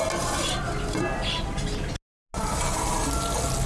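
Potato slices frying and sizzling in a pan, with a few sharp clinks of cookware near the start and about a second in. The sound drops out briefly a little after the middle, then the sizzling carries on steadily.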